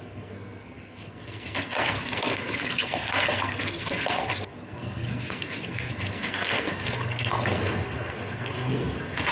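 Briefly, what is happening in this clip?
Hands crushing soaked chunks of dried dirt over a plastic basin of muddy water: a run of wet crunching and crumbling, with crumbs and drips falling into the water. The crunches come in clusters.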